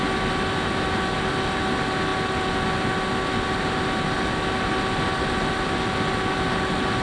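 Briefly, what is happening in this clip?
Electric motor and propeller of an FPV Raptor RC plane whining at one steady pitch at cruise throttle, heard from its onboard camera along with constant airflow rush.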